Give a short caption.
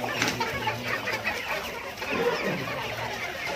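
A flock of Australorp hens clucking, many short calls overlapping continuously, with a few longer, lower drawn-out calls among them.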